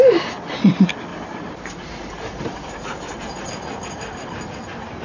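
Husky making short vocal sounds: a rising-and-falling call at the start and two brief low ones about half a second in, then quiet.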